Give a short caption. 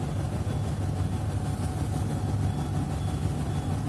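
A boat's engine running steadily with a constant low drone, under an even rushing hiss.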